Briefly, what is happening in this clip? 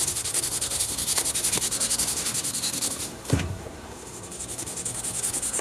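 Graphite pencil shading on sketchbook paper: a steady, scratchy back-and-forth hatching. It comes in three stretches.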